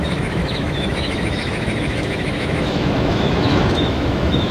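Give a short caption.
Birdsong ambience: scattered bird chirps over a steady background hiss.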